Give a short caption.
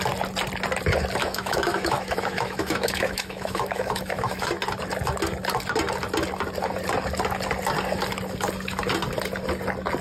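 Cane Corso eating a wet mash from a stainless steel bowl: continuous wet lapping and chewing with frequent small clicks. A steady low hum runs underneath.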